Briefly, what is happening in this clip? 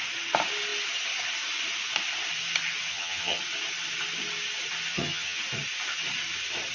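A metal spoon stirring sauce in a bowl, knocking against the bowl several times, over a steady sizzle of frying.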